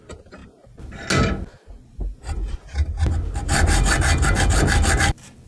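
Hacksaw cutting through a steel oversize oil-drain-plug bolt clamped in a bench vise, shortening its threaded end, in a quick run of strokes that stops about a second before the end. A single sharp metal clank comes about a second in, before the sawing starts.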